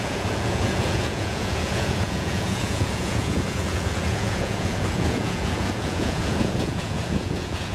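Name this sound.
freight train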